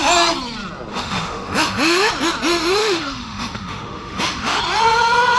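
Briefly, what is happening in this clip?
Nitro RC buggy's Ninja B21 two-stroke glow engine running on its first run, revving up and dropping back over and over as the throttle is worked, its pitch rising and falling with each burst.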